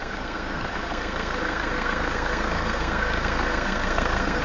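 Kubota MX5800 tractor's diesel engine idling steadily with the hood up, a squirrel nest packed on top of the engine; the owner had found it not running well.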